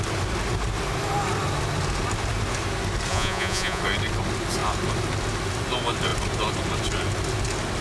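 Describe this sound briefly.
Steady road and engine drone inside a moving car's cabin, holding an even level throughout.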